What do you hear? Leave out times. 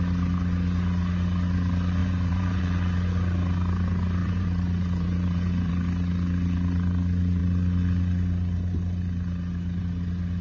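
Small light helicopter hovering low and setting down, a steady rotor thrum with engine and turbine noise above it.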